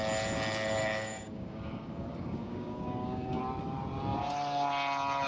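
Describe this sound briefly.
3W 70cc two-stroke petrol engine of a 1/5 scale model SBD Dauntless in flight, driving the propeller steadily.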